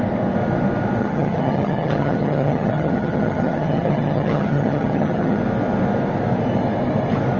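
The converted 8-ton log splitter's hydraulic pump and motor running steadily while its ram presses hot steel between drawing dies, with a few faint ticks.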